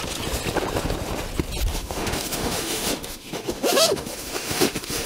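A zipper being pulled in several rasping strokes, with rustling of gear, the sharpest stroke about three and a half seconds in.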